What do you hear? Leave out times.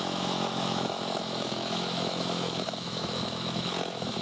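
Reciprocating saw cutting an opening through house siding, running in about five bursts separated by short stops as the blade is repositioned.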